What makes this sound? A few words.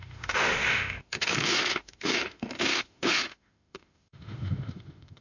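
feed pouring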